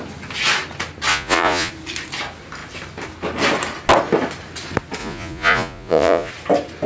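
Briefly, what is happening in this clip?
Scattered knocks and clatter.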